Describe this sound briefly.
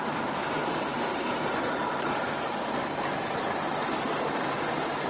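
Automatic CFL glass-tube wiping and brushing machine running: a steady mechanical clatter with frequent light clicks over a low hum that drops out now and then.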